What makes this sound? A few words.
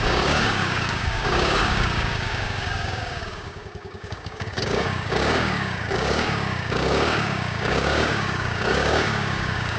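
motorcycle engine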